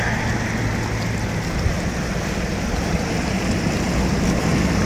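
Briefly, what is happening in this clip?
Rushing floodwater of a fast-flowing desert rain stream, a steady wash of water noise.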